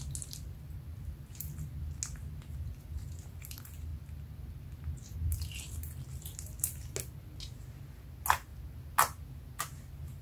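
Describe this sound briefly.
Slime being squeezed, poked and folded by hand, making irregular sharp wet clicks and pops at uneven intervals over a faint low hum.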